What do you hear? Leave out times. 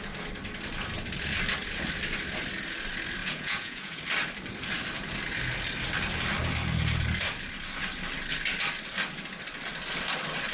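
Bicycle rear wheel with a Torpedo three-speed hub spinning on a repair stand as the pedals are cranked, hub and chain whirring and ticking while the newly fitted shift cable is tested through the gears.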